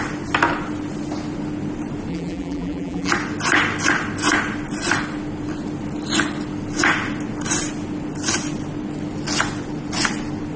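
Kitchen knife chopping red onions on a wooden cutting board: about a dozen short, irregular knocks of the blade striking through onion onto the board, with a pause of a couple of seconds near the start. A faint steady hum sits underneath.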